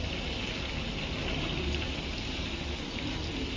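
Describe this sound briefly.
Steady hissing background noise with no distinct events.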